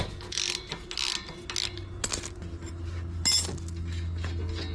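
Socket ratchet wrench undoing the tractor grille's bolts: a run of short ratcheting strokes about half a second apart, then a sharp metal clink.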